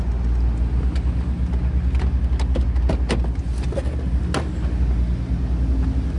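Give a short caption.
Ice cream truck's engine running with a steady low rumble as it rolls slowly along the street.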